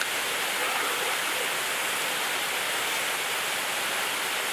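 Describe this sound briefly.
Chillies, ginger and lemongrass sizzling in a hot wok: a steady frying hiss. Late on come a few sharp knocks of wooden spatulas against the wok as it is stirred and tossed.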